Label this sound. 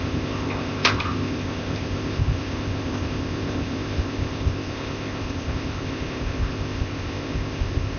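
truck engine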